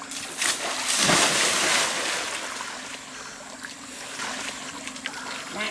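A person in a wetsuit splashing into river water about one and a half seconds in, followed by water sloshing and lapping around them as they float.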